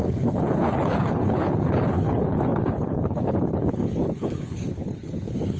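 Wind buffeting the phone's microphone: a loud, uneven low rumble.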